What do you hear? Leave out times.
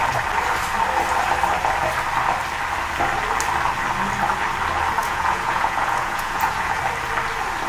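Raw banana slices deep-frying in hot oil in an iron kadai: a steady sizzle, with a few light clicks of a perforated ladle.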